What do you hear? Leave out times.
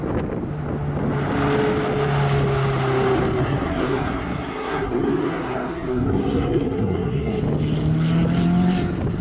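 Ferrari 488 GTB's twin-turbo V8 driven on a handling course.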